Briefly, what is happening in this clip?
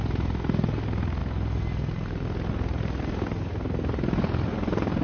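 V-22 Osprey tiltrotor's rotors and engines running: a steady low drone under a wash of noise.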